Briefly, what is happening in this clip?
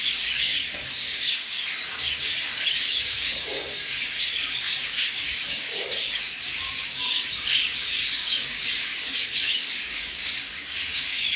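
Newly hatched budgerigar chicks cheeping rapidly and continuously, high-pitched, as they beg while the parent feeds them.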